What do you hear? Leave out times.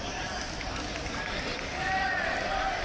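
Voices over a steady low background noise.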